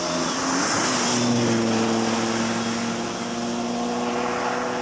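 A boat's engine running. About a second in its note shifts and a rush of noise swells, peaking about one and a half seconds in, before the engine settles to a steady note.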